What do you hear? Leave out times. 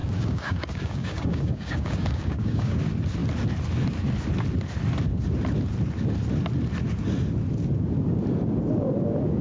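Wind buffeting the camcorder's microphone.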